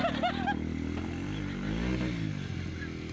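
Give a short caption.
Small motorbike engine running loud as the mini bike takes off, with excited whoops over it.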